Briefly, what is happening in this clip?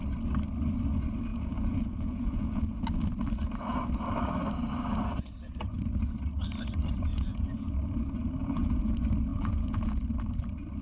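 Steady, loud rumble of a mountain bike rolling over a rough dirt trail, with wind on the microphone and frequent knocks and rattles from bumps.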